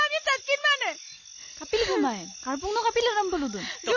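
A chorus of frogs calling close by: short croaks that rise and fall in pitch in quick runs, then a couple of longer, falling calls in the second half. A steady, high insect trill runs underneath.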